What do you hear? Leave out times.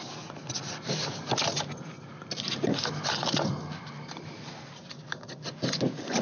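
Book page rustling and crinkling as it is folded over and creased down with a bone folder.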